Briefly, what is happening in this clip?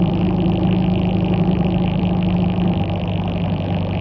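Yamaha Bolt's air-cooled V-twin running under way through a ForceWinder full-system exhaust.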